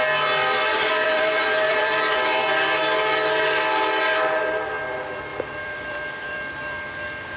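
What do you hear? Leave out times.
Amtrak GE P42DC locomotive's air horn sounding a series of blasts as the train approaches.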